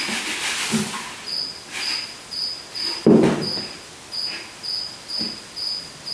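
A cricket chirping steadily, short high chirps about twice a second. A hiss of something pouring runs through the first second or so. About three seconds in there is a single knock as a plastic bucket is set down on a table.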